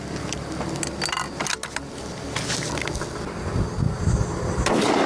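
The bolt of a PGW Coyote bolt-action sniper rifle being worked after a shot: a string of sharp metallic clicks and clacks, several in quick pairs, with a louder one near the end, as the spent case is ejected and the next round chambered.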